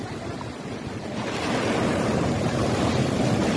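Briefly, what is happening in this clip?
Rough, wind-driven sea surf breaking against a rocky shore.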